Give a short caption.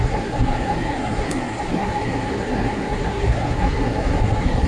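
A steady background hum and low rumble with a constant high tone running through it, like a fan or electrical appliance running in the room.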